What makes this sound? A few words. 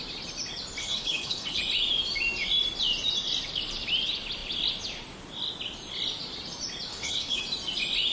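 birds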